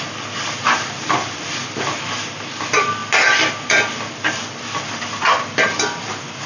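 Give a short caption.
A steel ladle scrapes and clinks irregularly against an aluminium pot while stirring chilli powder through amaranth leaves frying in oil, with a light sizzle underneath.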